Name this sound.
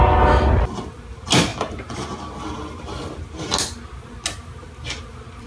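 train horn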